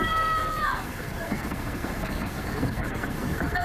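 A faint, high-pitched young voice gives one drawn-out yell, held steady for about a second and then falling in pitch. A shorter call follows near the end.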